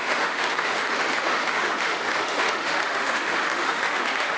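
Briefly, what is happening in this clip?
An audience applauding, many people clapping at once at an even level.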